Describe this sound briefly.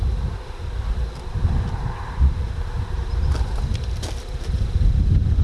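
Honeybees buzzing as they fly around a hive.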